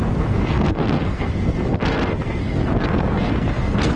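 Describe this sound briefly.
Heavy wind rush on the microphone of a camera on a motorcycle riding a wet road, over the bike's low rumble and tyre noise, with a faint steady high whine.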